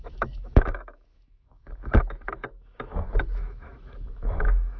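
Irregular knocks and bumps, a dozen or so, over a low rumble of wind on the microphone, with a short lull a little over a second in.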